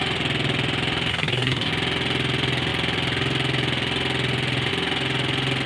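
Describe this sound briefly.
Small boat outboard motor idling steadily just after a cold start.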